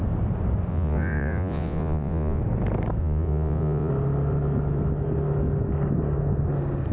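Motor scooter cruising at a steady low speed: its small engine running with road and wind noise, the engine note holding a steady tone through the second half. A short high chirp about a second in.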